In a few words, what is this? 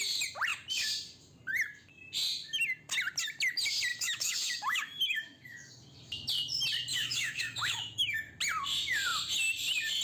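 songbird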